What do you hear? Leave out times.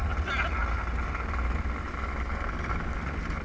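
Luge cart rolling fast down a concrete track: a steady low rumble from the ride, with a thin whine that comes and goes.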